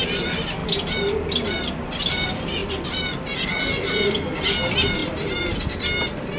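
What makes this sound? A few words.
finch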